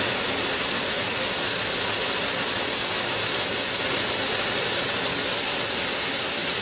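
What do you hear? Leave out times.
Raw ground beef sizzling in hot oil in a skillet as handfuls are dropped in: a steady, even hiss.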